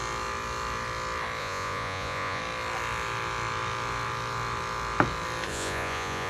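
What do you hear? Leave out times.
Electric pet clippers buzzing steadily as they shave a Persian cat's long coat.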